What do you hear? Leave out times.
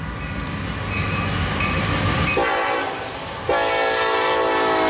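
Union Pacific freight locomotive's air horn blowing a sequence of long blasts, with a short note before the last, as the train approaches: the pattern of a grade-crossing warning. The rumble of the train grows between blasts.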